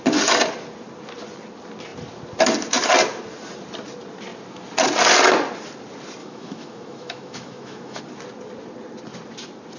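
Shovel blade scraping along a snow-covered concrete driveway as snow is pushed aside, three separate scrapes about two and a half seconds apart.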